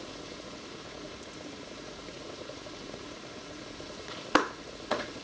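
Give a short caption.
Vegetable fried rice sizzling softly in a frying pan, a steady hiss.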